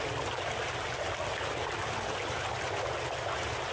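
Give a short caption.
Steady running water, a continuous trickling stream sound with faint scattered splashes.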